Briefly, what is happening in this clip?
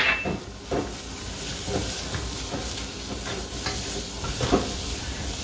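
Chopped onion, garlic and oregano sizzling in hot oil in a saucepan while a silicone spatula stirs them, with soft scraping strokes.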